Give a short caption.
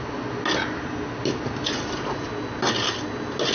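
Irregular clinks and short scrapes of a metal bowl as a hand mixes powdered sugar into roasted gram flour, knocking and rubbing against its sides.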